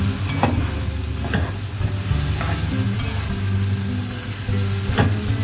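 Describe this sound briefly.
Grated onion frying in hot oil in a nonstick pot, sizzling steadily while a plastic spatula stirs it round, with a few sharp scrapes of the spatula against the pan.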